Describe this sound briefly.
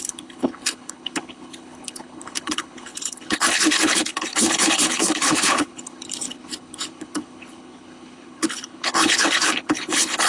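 A hand tool shaving and rasping the walnut of a Krag rifle stock, in runs of rapid strokes separated by pauses. A faint steady hum sits underneath.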